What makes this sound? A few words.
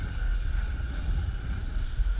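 wind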